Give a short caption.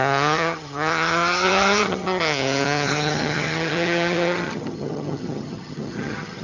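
Volkswagen Lupo race car's engine revving hard through a slalom.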